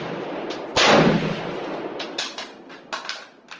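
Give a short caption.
AR-15 semi-automatic rifle firing, each shot ringing out with a long echo.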